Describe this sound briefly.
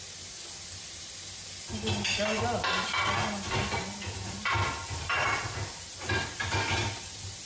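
Smashed burger patties sizzling steadily in hot grease in a frying pan.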